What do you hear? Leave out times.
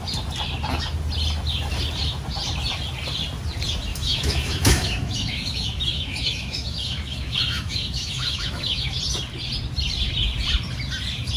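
Small birds chirping continuously, a dense chatter of many short high chirps.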